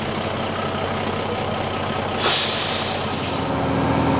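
Turntable ladder fire engine's diesel engine running, with a loud air-brake hiss about two and a half seconds in that lasts about a second. Near the end the engine settles into a higher, steady hum.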